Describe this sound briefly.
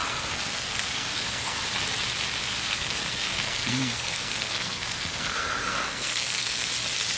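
Pork belly and vegetables sizzling steadily on a large flat iron griddle.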